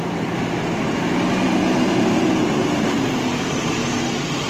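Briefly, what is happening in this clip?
JCB 3DX backhoe loader's diesel engine running as the machine works, its pitch rising and falling.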